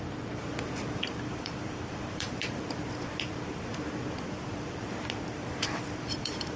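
Scattered sharp metallic clicks and taps of a thin flat-blade screwdriver against the metal cover and body of a Toshiba S-AV17 RF power module being pried apart; the loudest pair comes about two and a half seconds in.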